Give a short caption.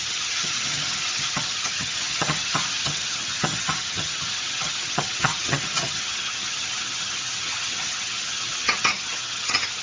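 Chicken pieces with sliced onion and garlic sizzling in hot oil in a nonstick wok over a gas flame. A wooden spatula scrapes and taps against the pan at irregular moments.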